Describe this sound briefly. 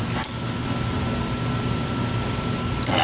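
Workbench handling sounds as copper lugs and power wire are worked in a bench vise: scattered clinks and knocks and a few short rustling bursts of noise, over a steady hum.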